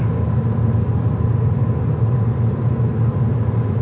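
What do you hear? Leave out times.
A car in motion, heard from inside the cabin at motorway speed: a steady low rumble of road and engine noise with a thin, steady high tone above it.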